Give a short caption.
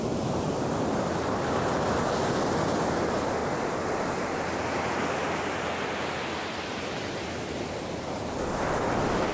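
Ocean surf breaking on a sandy beach in slow surges.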